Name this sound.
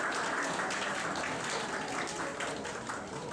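applause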